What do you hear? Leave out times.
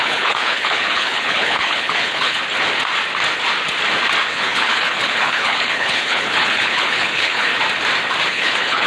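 Shuttle loom converted to rapier weaving, running at speed on plain-weave cloth: a loud, steady, dense mechanical clatter of fast repeated strokes.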